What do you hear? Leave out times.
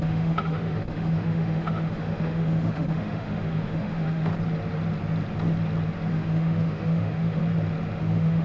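John Deere tractor's diesel engine running steadily while plowing snow, heard from inside the cab.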